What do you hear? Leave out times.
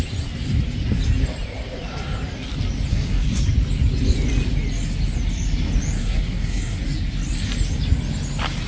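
Outdoor ambience: small birds chirping over a steady low rumble.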